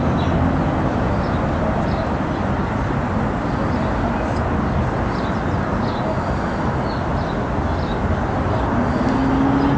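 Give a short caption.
Steady hum of distant city traffic.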